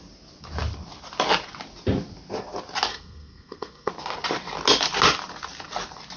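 Cardboard packaging being handled: a small paperboard box slid and lifted out of a larger box, giving scattered brushing and scraping strokes, with a louder cluster of knocks and scrapes about five seconds in.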